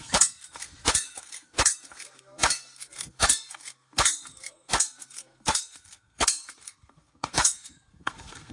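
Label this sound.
rifle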